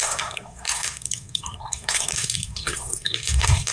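Irregular crackling and popping from a burning Class A test fire, with a low rumble about three and a half seconds in.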